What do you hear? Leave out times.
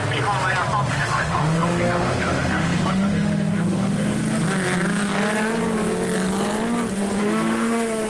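Jokkis race cars racing on a gravel track, several engines revving up and down together as they accelerate and lift through the turns.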